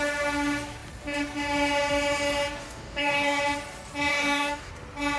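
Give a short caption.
Truck air horn sounding a run of short toots.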